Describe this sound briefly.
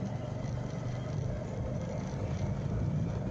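Motorcycle engine running steadily at low road speed, with road and wind noise, picked up by a phone mounted on the bike.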